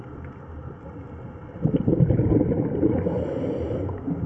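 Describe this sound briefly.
Underwater ambience with a scuba diver's breathing.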